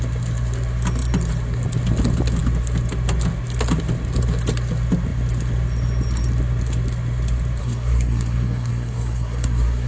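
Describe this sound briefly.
A fishing boat's engine runs with a steady low drone, under frequent metallic clinking and rattling of gear on deck.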